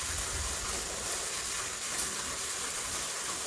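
Steady, low hiss of background noise with no speech.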